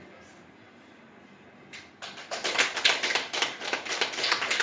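Audience applauding, breaking out about two seconds in after a low murmur in the room.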